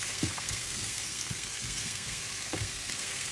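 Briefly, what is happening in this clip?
Cabbage and snow peas sizzling as they stir-fry in a nonstick pan, a steady hiss broken by scattered clicks and scrapes of metal tongs tossing the vegetables against the pan.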